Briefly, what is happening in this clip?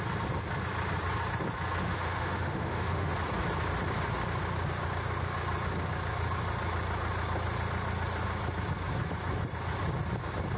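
Long-tail boat's engine running steadily under way, with wind and water rushing past.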